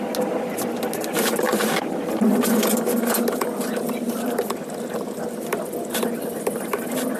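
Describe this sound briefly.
Stylus tip tapping and rubbing on a tablet's glass screen, many quick light clicks.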